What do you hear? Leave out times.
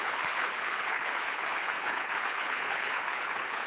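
Audience applauding, a dense, steady clapping that holds at an even level.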